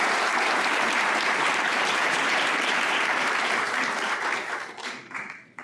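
Audience applauding, dying away to a few last claps about five seconds in.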